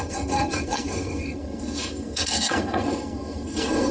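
A sharp kitchen knife scoring a whole fish's skin on a cutting board: a few short, faint scraping strokes, then a louder short clatter a little after two seconds in, and faint rubbing as the fish is handled near the end.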